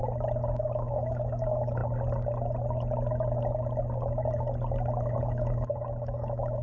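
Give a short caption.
Muffled, steady gurgling rush of circulating aquarium water heard from underwater, with a constant low hum beneath it.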